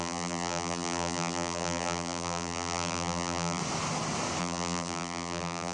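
Montreal metro AZUR train running at speed through a tunnel, heard from inside the car: a steady, loud rumble of the rubber-tyred train with a low hum under it.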